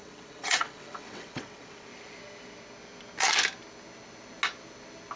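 Record changer of a KLH Model 20 record player cycling after its control lever is set, its mechanism freshly cleaned and lubricated: a click at the start, clicks and clunks as the tone arm lifts and swings over to the record, the loudest a short clatter about three seconds in.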